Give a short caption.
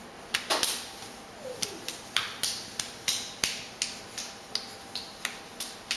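A crawling baby's hands slapping on a tiled floor.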